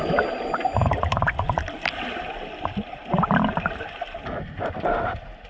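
Underwater sound around a freediver: bubbles gurgling, with bursts of quick crackling clicks about half a second in and again past the middle.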